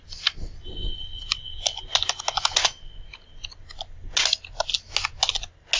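Typing on a computer keyboard: irregular key clicks coming in two quick flurries, one about one and a half seconds in and another near the end.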